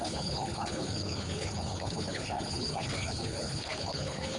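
Field ambience: an insect trills in a steady pulsing buzz, birds give scattered short chirps and calls, and a low rumble runs underneath.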